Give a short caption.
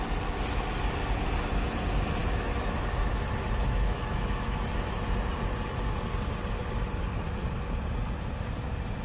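A machine running steadily: a continuous mechanical hum with several steady tones over a noisy bed.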